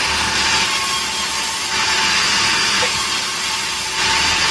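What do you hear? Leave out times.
Sawmill band saw running and cutting through a large beam of very hard berangan wood.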